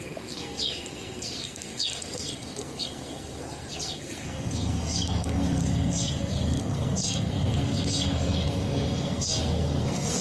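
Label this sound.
bird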